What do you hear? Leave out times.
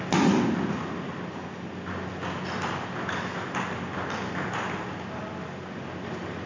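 Table tennis rally: the ball clicking off the paddles and bouncing on the table in quick succession.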